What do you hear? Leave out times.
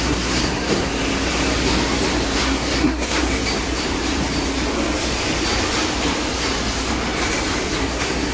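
Carpet extraction machine running steadily: a loud vacuum hiss over a low hum.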